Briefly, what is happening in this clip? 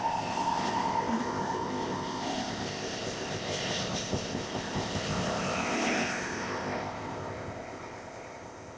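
Koleje Śląskie EN76 (PESA Elf) electric multiple unit approaching and passing close by. A steady electric whine grows louder as it nears.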